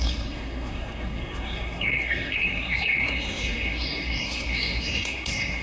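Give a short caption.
A small bird chirps in repeated bursts of quick high notes, with a few light clicks and taps of a spoon on the tuna can and mesh strainer.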